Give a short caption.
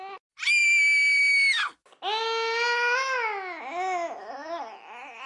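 A high-pitched voice crying and wailing in long, sliding cries.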